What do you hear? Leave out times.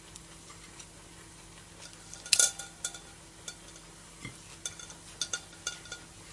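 Scattered light clicks and taps as crisp kakiage tempura fritters are set down and arranged on a ceramic plate.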